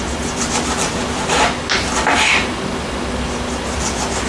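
Kitchen knife slicing through a fresh tomato on a wooden cutting board: a few faint cutting sounds with a light click of the blade, bunched around two seconds in.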